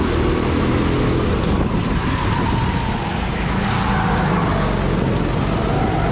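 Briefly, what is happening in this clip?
Onboard sound of an indoor rental go-kart at racing speed. The kart's motor whines, its pitch rising and falling as it speeds up and slows through the corners, over a steady rush of tyre and running noise.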